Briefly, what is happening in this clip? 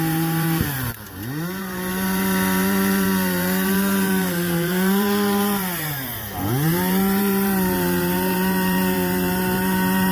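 Chainsaw running at high throttle as it carves into a standing log, its engine pitch held steady under load and dropping off briefly several times before revving back up.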